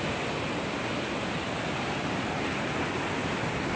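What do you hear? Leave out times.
White water of a mountain river rushing over a rocky cascade: a steady, even rush of falling and tumbling water.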